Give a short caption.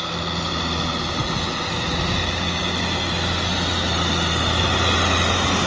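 Tractor engine running steadily under load while its rear rotary tiller churns through a flooded rice paddy.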